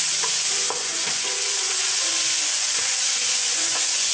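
Diced carrots, celery and peas sizzling in a frying pan over high heat while a spatula stirs them, with a few clicks of the spatula against the pan.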